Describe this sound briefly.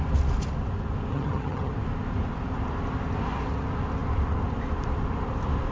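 Steady low rumble of a moving vehicle.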